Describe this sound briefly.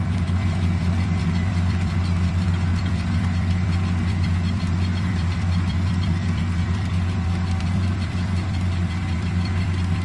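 Diesel engine of a Dewulf Mega R3000 self-propelled potato harvester running steadily under load while lifting potatoes.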